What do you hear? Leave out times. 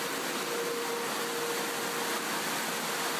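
Tunnel car wash machinery running: a loud steady rush with a steady hum.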